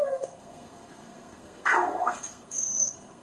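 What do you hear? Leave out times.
Congo African grey parrot vocalizing.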